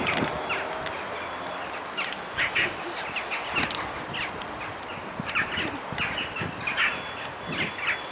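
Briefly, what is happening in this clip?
Crows calling from the trees.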